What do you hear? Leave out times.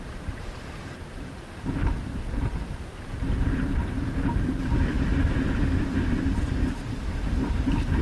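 Wind buffeting the camera microphone as a low, uneven rumble that rises and falls in gusts.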